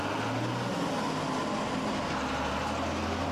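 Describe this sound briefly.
Large army truck with a loader crane driving past close by, its diesel engine running loudly throughout.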